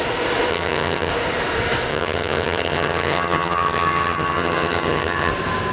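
Interior of an R68 subway car running through the tunnel: a steady rumble of wheels on rail with motor whine. About halfway through, a whine sets in that slowly falls in pitch as the train slows into the station.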